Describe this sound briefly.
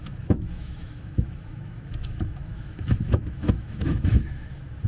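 Laminated particleboard drawer panels being handled and fitted together by hand: irregular knocks, taps and light scrapes of board on board and on the workbench.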